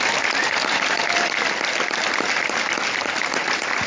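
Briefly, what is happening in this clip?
Large theatre audience applauding: a dense, steady patter of many hands clapping that starts at once, with a few voices calling out over it.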